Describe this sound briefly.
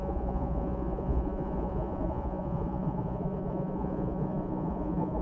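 Tobu 10030-series electric train motor car (MoHa 14437) running, heard aboard: the field-chopper-controlled DC traction motors whine over the wheel and rail noise, the whine slowly rising in pitch as the train gathers speed.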